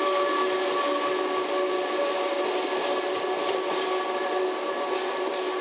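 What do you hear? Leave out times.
Three-car train of Kumoya 145 cars with a Kuha 117 car between them passing slowly close by, with a steady whine at several pitches over the running noise.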